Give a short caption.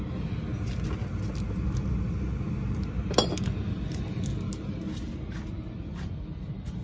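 China and glass pieces clinking as they are handled and set down.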